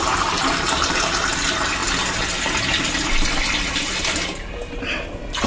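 Water being poured in a steady stream into a pot of hot mushroom masala, as the water for the biryani rice goes in; the pouring stops about four and a half seconds in.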